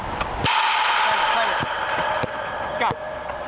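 A football being struck and passed during a drill: several sharp kicks, with players' voices. A loud, sustained noise starts about half a second in and lasts about two seconds.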